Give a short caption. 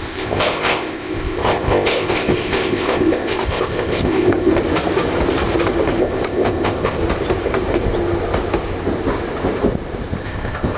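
A Ryutetsu 5000-series electric train (ex-Seibu New 101 series) comes in and passes close by, its wheels clattering over rail joints and points.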